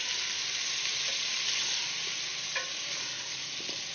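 Pre-boiled beef chunks sizzling in hot oil in an aluminium pot, a steady frying hiss. A wooden spatula stirs them, with a few light scrapes against the pot near the end.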